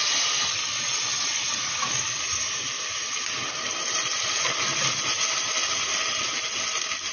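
Hot water poured by the scoopful into a pot of sizzling curry chicken: a steady watery hiss that swells a little in the middle. The water is added so the chicken stews rather than fries.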